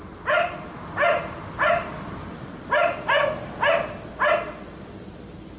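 Black Labrador barking: seven barks, three spaced out and then four in quicker succession, from a dog left outside barking on and on.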